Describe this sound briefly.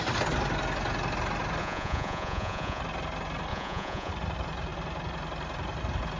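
Tractor engine running steadily with a knocking, diesel-like chug.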